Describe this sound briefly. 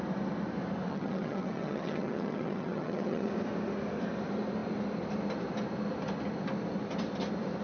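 Steady drone of an airliner's cabin in flight, heard inside the lavatory: engine and airflow noise, with a few brief rustles and knocks as a wad of toilet paper is handled and pushed into the toilet bowl.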